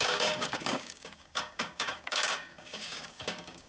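A cordless drill stops just after the start, followed by a string of light metal clanks and clinks as the metal grill pan is handled on its steel tray.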